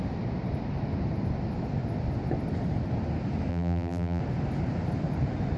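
Ocean surf breaking on the beach: a steady, low wash of noise with no letup.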